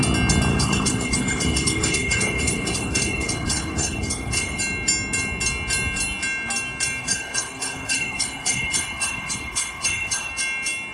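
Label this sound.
crossing bell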